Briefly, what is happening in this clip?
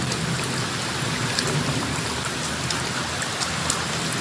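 Heavy rain falling steadily, with scattered sharp ticks of drops and a low steady hum underneath.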